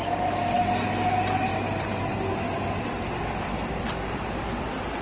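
Steady low rumble of vehicle traffic, with a faint whining tone that drifts slightly lower and fades over the first couple of seconds.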